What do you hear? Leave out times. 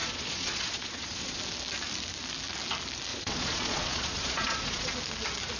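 Donggeurangttaeng (small Korean meat patties) sizzling in oil on a flat griddle: a steady high hiss with scattered clicks and pops.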